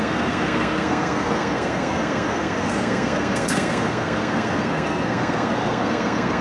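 Steady hum and rumble of a railway station platform with a train standing at it, with a faint steady whine running through it. A single brief click about three and a half seconds in.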